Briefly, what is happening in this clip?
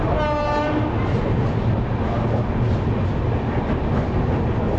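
Passenger train running on the track: a loud, steady rumble of wheels and coach.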